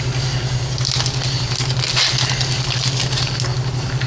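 Plastic Slim Jim wrapper crinkling and crackling as it is handled and peeled back, in scattered sharp crackles that are loudest about two seconds in, over a steady low electrical hum.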